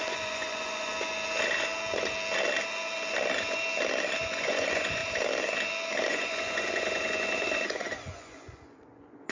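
Electric hand mixer running on low with its beaters whisking egg whites in a bowl, the sound swelling and fading about every half second. The motor winds down and stops about eight seconds in, followed by a single click near the end.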